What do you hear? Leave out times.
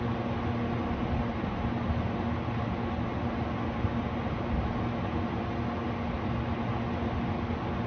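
Steady machine hum: a constant low drone with a few held tones over an even hiss, unchanging throughout.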